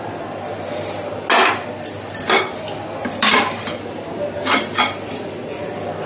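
Metal spoon clinking and knocking against a pressure cooker and a plate as cooked chicken pieces are lifted out, about six sharp clinks with the loudest about a second in.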